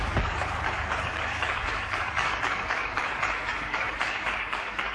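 Audience applauding, slowly fading near the end.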